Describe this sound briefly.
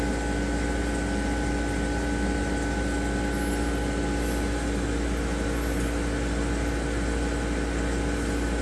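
A reef aquarium's pumps and equipment running: a steady low hum with a few constant tones held over it.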